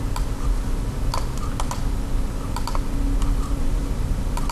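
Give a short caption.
Scattered sharp clicks of a computer mouse and keys, about a dozen, several in quick pairs, over a steady low hum.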